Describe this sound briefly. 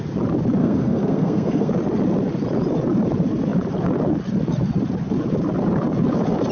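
Steady seaside wind noise on the microphone over the wash of the sea.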